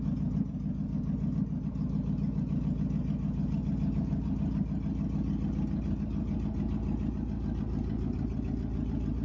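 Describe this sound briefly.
1960 International B170 grain truck's engine idling steadily.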